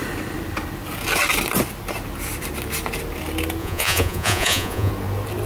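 Scissors cutting thin pink cardstock: a few short snips about one and a half seconds in, and a few more around four seconds in.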